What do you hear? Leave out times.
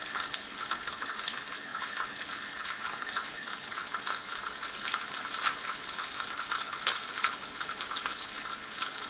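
Bacon rashers, black pudding and eggy bread frying in hot fat in a carbon steel frying pan: a steady sizzle with frequent small crackles and spits.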